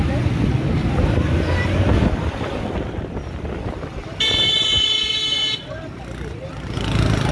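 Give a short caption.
Busy street noise of a crowded lane: vehicle engines rumbling and people's voices.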